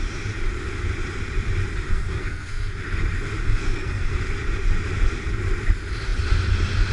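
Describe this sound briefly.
Wind buffeting a body-mounted action camera's microphone as a kiteboard planes over choppy water, with a steady rush of water and spray.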